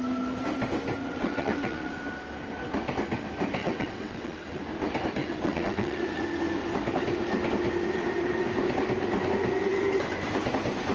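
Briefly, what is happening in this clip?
Seibu 2000 series electric train departing and accelerating past.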